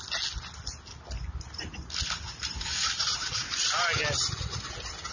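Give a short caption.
A 1/10 scale RC rock crawler churning through shallow swamp water and mud, its tyres splashing and spraying.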